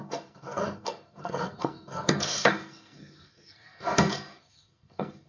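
Large steel tailor's shears cutting through folded lining fabric: a run of crisp snips about two a second, then two more spaced-out strokes later on.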